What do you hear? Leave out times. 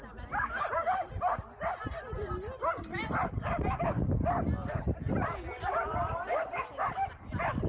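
Collie barking and yipping over and over, short high calls in quick succession, with a person's voice calling out.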